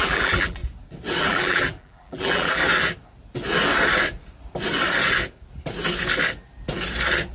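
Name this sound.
hand plane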